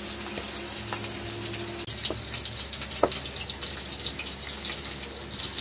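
Breaded chicken and potato wedges frying in hot oil, a steady sizzle with small crackles throughout, briefly broken about one and a half seconds in.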